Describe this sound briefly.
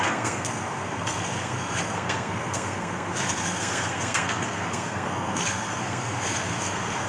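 Fiber laser cutting machine working through sheet metal.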